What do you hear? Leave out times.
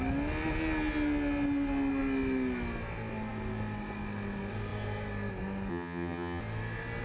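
Sport motorcycle engine running hard at high revs on a track.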